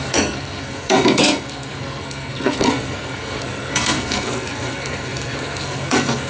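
Athirasam dough deep-frying in hot oil in a stainless-steel kadai, a steady sizzle, with a perforated steel ladle clinking and scraping against the pan about six times as the piece is turned.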